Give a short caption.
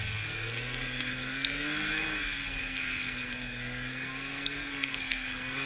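Arctic Cat snowmobile's four-stroke engine running under way, its pitch wavering as the throttle is eased on and off.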